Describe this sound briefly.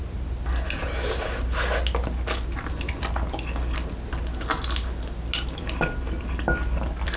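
Close-up wet chewing and smacking of someone eating sticky, chewy jokbal (braised pig's trotter) held in the hands, with many short wet clicks, over a steady low hum.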